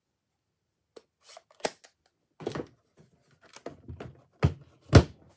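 Plastic clacks and knocks of a manual die-cutting machine's fold-out side platforms being opened and set down: a handful of separate sharp knocks, the loudest near the end.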